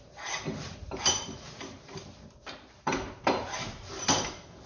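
Steel sliding T-handle of a ductile-iron 5-inch bench vise clanking through its screw bar and against its end stops: about four sharp metallic clanks, each with a short ringing tail.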